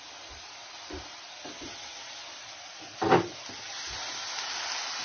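Raw dog-food meatball frying in coconut oil in a pan, sizzling steadily, the hiss growing louder from about four seconds in. A loud knock about three seconds in, with a few light knocks before it.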